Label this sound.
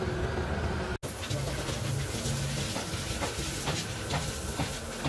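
welding torch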